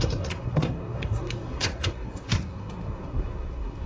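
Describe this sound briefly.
Torque wrench ratcheting in irregular runs of sharp clicks with metallic clinks as steel jam nuts are tightened down to 45 foot-pounds, over a steady low hum.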